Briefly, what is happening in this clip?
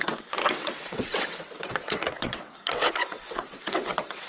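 Padlock and metal hasp clinking and rattling as a metal door is pushed shut and locked again.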